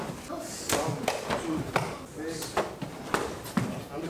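Karate blows landing on a sparring partner's body and heavy cotton gi: about half a dozen sharp, irregularly spaced smacks over a few seconds.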